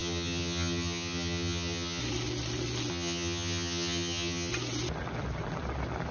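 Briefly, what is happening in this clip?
Sliced meat sizzling in a frying pan as cabbage and onion are added.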